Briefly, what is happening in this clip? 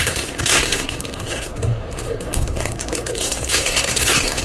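Foil trading-card pack wrappers crinkling as they are handled and opened, in irregular bursts.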